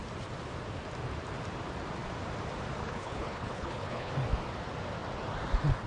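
Creek water rushing steadily over rocks, with a few low thumps in the second half.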